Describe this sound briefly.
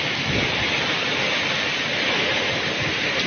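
Heavy rain pouring down in a steady rush.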